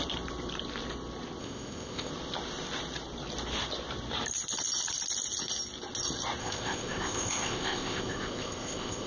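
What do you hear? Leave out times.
Australian shepherd–corgi mix dog whining in excitement, with several bursts of clicking and rattling as it moves about.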